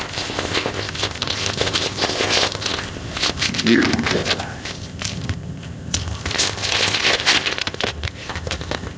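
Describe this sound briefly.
Plastic soft-bait packages crinkling and rustling as they are pulled from a tackle bag and opened by hand, over a low steady hum.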